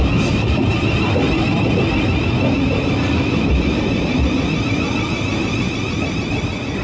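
Thameslink Class 700 electric train departing past the platform, its wheels rumbling on the track with a steady high whine over it, easing off toward the end as the last car goes by.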